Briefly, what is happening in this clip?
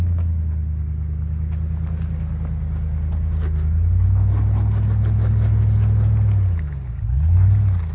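Land Rover Discovery 2 engine pulling at low speed up a rock obstacle, the revs rising in spurts.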